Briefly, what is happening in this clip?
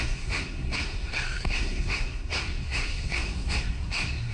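Steam locomotive hauling the train.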